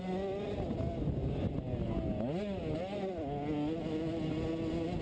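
KTM 125 SX two-stroke motocross engine under riding load. It revs up sharply about two and a half seconds in, drops back as it shifts, then holds a steady pitch with small rises near the end.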